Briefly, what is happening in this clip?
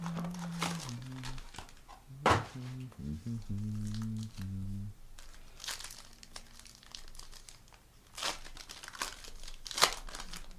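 Foil trading-card packs and their cardboard box being handled and torn open: crinkling wrappers and tearing, in a series of sharp rustles.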